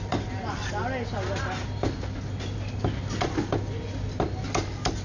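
Chinese cleaver chopping crispy roast pork belly on a thick wooden chopping block: sharp, irregular chops, a quick run of three near the start, then single chops and another run in the second half.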